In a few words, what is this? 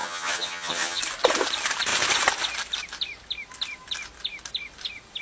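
water splash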